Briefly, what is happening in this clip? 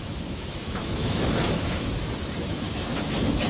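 Gusty wind and rain.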